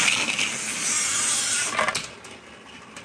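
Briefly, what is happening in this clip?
Battery-powered toy Thomas engine switched on and running on plastic track.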